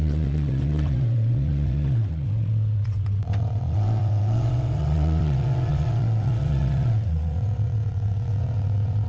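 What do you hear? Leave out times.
Side-by-side UTV engine running steadily.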